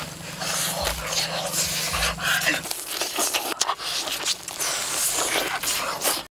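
Crunching and chewing as a crispy-skinned roast pork belly is bitten into and eaten, with close mouth noises; the sound cuts off abruptly near the end.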